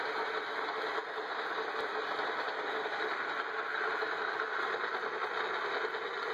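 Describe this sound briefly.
Old flat-belt-driven Hamilton lathe running at speed: the leather belt on the stepped cone pulley and the spindle turning make a steady, even mechanical noise.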